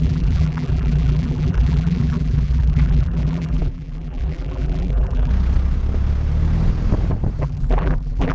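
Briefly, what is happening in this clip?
Engine of a moving vehicle running under way, with road noise.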